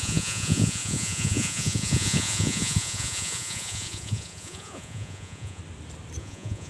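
Tilapia frying in hot oil in a wok, a loud steady sizzle that fades away about three to four seconds in as the fish is lifted out of the oil with tongs.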